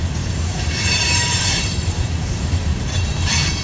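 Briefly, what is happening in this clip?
Empty rock hopper cars of a freight train rolling past.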